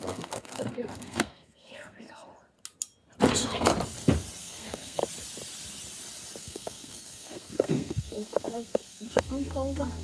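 Handling noise from a phone being carried and moved about: rustling and scattered knocks, with a steady hiss that starts suddenly about three seconds in.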